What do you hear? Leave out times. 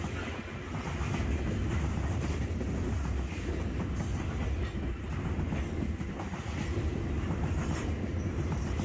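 Norfolk Southern coal train's coal cars rolling past close by: a steady, loud rumble, with the wheels clicking over rail joints in a repeating rhythm.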